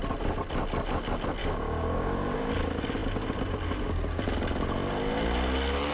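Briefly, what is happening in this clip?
Racing kart engine heard on board, loud and steady, its pitch climbing in long rising sweeps and dropping back sharply several times as the kart accelerates and slows.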